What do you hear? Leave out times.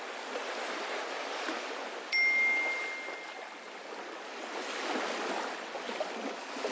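Water lapping and sloshing against a boat's hull, swelling and fading in slow surges.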